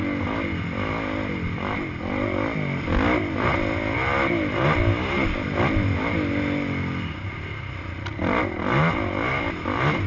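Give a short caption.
Dirt bike engine revving up and down over and over as it is ridden over rough, rutted trail, with clatter and knocks from the bike over the bumps. It heard from a helmet-mounted camera.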